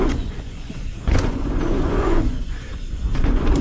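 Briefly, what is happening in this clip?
Mountain bike ridden fast over dirt jumps.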